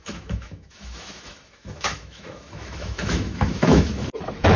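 A plastic carrier bag and a cardboard box being handled on a table: rustling, knocks and thumps, with a loud, short rush of noise near the end.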